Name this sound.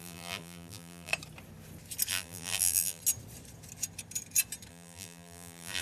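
ratchet wrench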